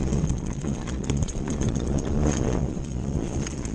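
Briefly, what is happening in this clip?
Giant enduro mountain bike descending a snowy trail at speed. Wind buffets the microphone, and the tyres rumble over the snow-covered ground, with frequent rattling clicks from the bike jolting over bumps.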